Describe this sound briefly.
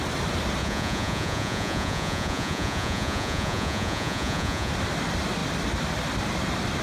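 A large, powerful waterfall: a steady, dense rush of falling water with no breaks.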